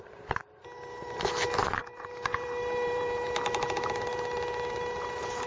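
Extruder stepper motor of an Airtripper V3 Bowden extruder starting up about half a second in and running with a steady whine as its drive gear feeds filament, after two short clicks at the start. A brief louder noise about one and a half seconds in.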